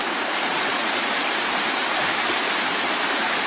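Fast-flowing, swollen woodland stream rushing over stones: a steady, unbroken water noise.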